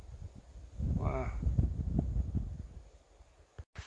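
A man's brief wordless voiced sound about a second in, over a low rumble of wind buffeting the microphone and short knocks of footsteps on a trail. The sound drops out suddenly near the end.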